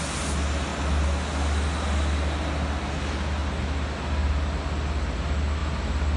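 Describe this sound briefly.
LIRR diesel push-pull train of C3 bilevel coaches rolling into the station and coming to a stop, with a steady low drone throughout that grows louder.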